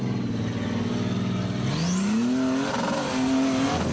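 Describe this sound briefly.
Rock crawler engine revving up and down in repeated bursts as it climbs a rocky ledge under load.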